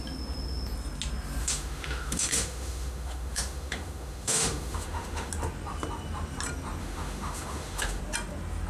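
Small clicks and knocks of plastic and metal parts as the switch and wiring are pressed into an electric drill's aluminium handle housing and the handle shell is fitted on, with a sharp knock about halfway through.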